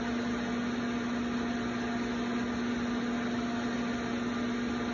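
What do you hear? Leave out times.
Electric potter's wheel running at a steady speed: a constant motor hum with one strong low tone over a faint hiss.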